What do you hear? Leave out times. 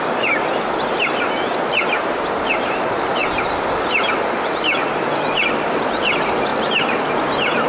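Young golden eagle calling.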